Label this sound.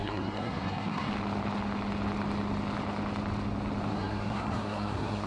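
helicopter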